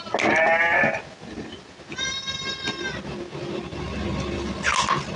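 A goat bleating in the background, three calls, the second the loudest and falling in pitch. A sharp click comes near the end.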